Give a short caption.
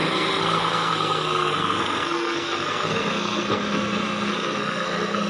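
Hitachi wheeled excavator's diesel engine running steadily while it digs, its speed stepping up and down as the boom and bucket work.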